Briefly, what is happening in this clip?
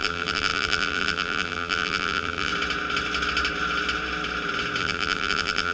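Losi 5ive-T's modified 29cc two-stroke petrol engine on its first run.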